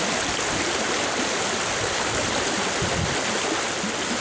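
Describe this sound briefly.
Creek water running steadily, an even rushing hiss with no break, and a couple of soft low bumps.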